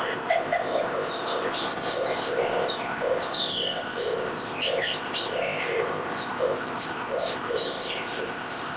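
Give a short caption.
Small songbirds chirping and twittering in the background.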